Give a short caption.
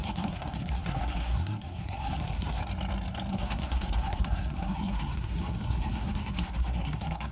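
Engines of high-performance catamaran powerboats idling close by, a loud, steady low rumble.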